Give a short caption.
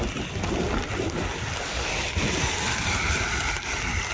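Heavy rainforest rain falling steadily, a dense even hiss with a low rumble underneath. The downpour swells louder a little past the three-quarter mark.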